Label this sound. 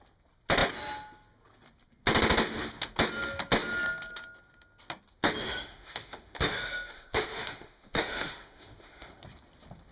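submachine gun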